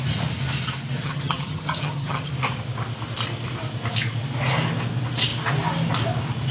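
Person chewing a mouthful of a Bengali rice-and-dal meal, with many small irregular mouth clicks and smacks over a steady low hum.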